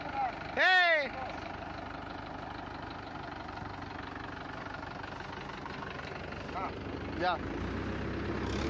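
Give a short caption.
Mahindra 575 DI tractor's four-cylinder diesel engine idling.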